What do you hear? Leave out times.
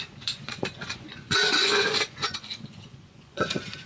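Cooking pots and utensils clinking and clattering as they are handled: a string of sharp knocks.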